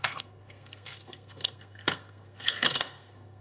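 Banknotes and plastic binder sleeves being handled, rustling, with several sharp clicks and taps. The sharpest tap comes near the end, as the challenge card is laid down.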